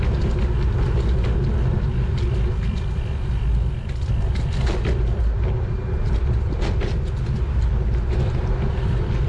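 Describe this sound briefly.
Road traffic and the rush of air while riding a road bike along a city street: a steady low rumble.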